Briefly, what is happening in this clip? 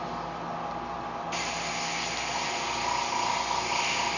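Airbrush spraying paint onto a fishing lure in hissing bursts.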